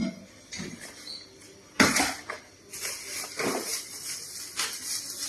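Kitchenware clattering at a sink: a few sharp knocks of pots and dishes, the loudest about two seconds in. From about three seconds in, a plastic bag crinkles as it is handled.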